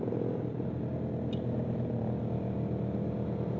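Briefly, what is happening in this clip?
Honda CB150R's single-cylinder engine running under way, heard from the rider's seat, mostly steady at cruise.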